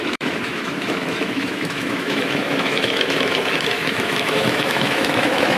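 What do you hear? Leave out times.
Bachmann Class 56XX OO gauge model tank locomotive running along the track: a small electric motor whirring with the wheels clicking over the rails.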